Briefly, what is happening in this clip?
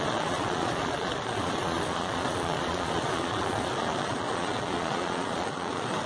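Heavy downpour: a steady, dense rush of rain and running water on a flooded street.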